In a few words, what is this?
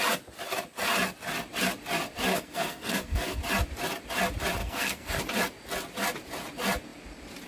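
hand saw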